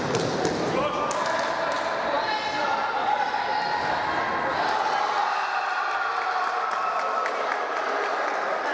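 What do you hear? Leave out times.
Futsal play in a reverberant sports hall.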